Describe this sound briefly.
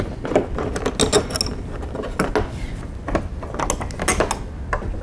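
Light, irregular metallic clicks and taps of a hex driver and small screws being worked out of a motorcycle windshield mount.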